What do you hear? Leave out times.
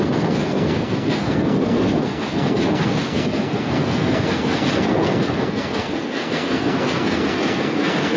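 Passenger train running at speed across a steel truss railway bridge, heard from an open coach door: a loud, steady rumble with continuous clatter of the wheels on the rails.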